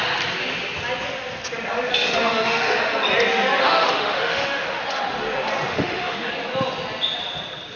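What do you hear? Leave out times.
Several young people's voices calling and chattering across a large, echoing sports hall, with a ball bouncing and being struck on the hard court now and then.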